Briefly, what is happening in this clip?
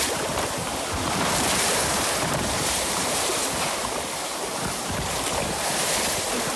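Water rushing under an inflatable tube as it slides down a water slide, with heavy wind buffeting on the microphone.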